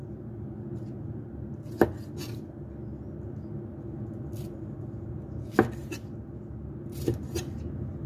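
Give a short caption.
A cleaver cutting through tomatoes and knocking on a thick wooden chopping block.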